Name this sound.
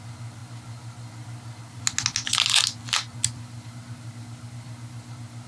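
model kit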